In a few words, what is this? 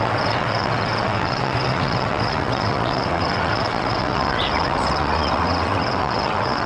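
cricket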